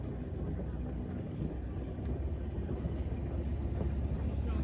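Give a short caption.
Low, steady engine drone of a motor cruiser passing close by on the river, with its wash on the water.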